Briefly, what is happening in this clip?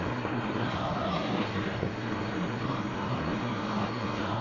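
Boeing 747-400D's jet engines running at taxi power: a steady rushing hum with a faint high whine.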